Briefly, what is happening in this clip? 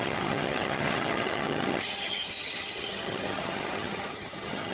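Double-stack intermodal freight cars rolling past close by, their wheels rumbling on the rails with a steady high-pitched squeal.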